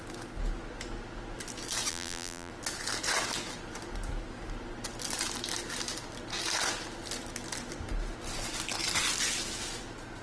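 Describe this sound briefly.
Foil trading-card pack wrappers being torn open and crinkled by hand, in irregular short bursts with a few longer rips.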